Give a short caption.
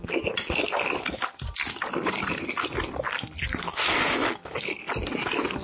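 Close-miked slurping and chewing of black-bean-sauce instant noodles (jjajang ramyeon). Wet chewing clicks run throughout, with several louder slurps spread through.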